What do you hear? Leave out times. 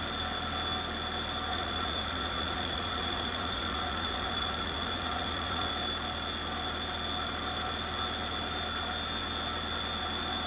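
Railroad level crossing warning bell ringing steadily, sounding while the crossing's red lights flash.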